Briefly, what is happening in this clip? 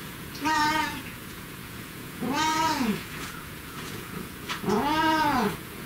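Domestic cat meowing repeatedly.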